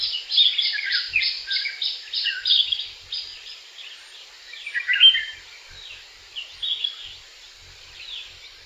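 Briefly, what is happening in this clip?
Several birds chirping and calling, short high notes overlapping throughout.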